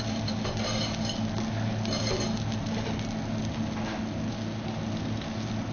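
Onion pieces sizzling on a hot stainless flat-top griddle over a steady low hum, with two short metallic clinks of tongs on the steel about a second and two seconds in.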